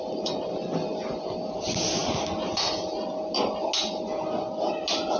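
Kitchen knife slicing through a soft burger bun, a faint soft rustle with a few light taps and clicks of the knife and bun against a plastic cutting board, over a faint steady hum.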